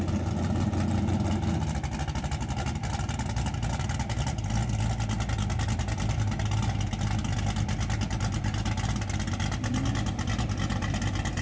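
1989 Ford Mustang LX coupe drag car's naturally aspirated engine idling loud and steady with a rapid, even pulsing while the car sits at the drag strip's starting line.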